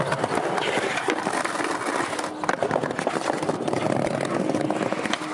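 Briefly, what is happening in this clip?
Skateboard wheels rolling on rough concrete, a steady gritty rumble with many sharp clacks and knocks from the board.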